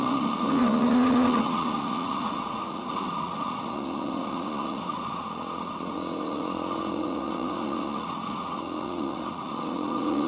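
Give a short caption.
Dirt bike engine running under way on a dirt trail, its pitch rising and falling as the throttle is worked.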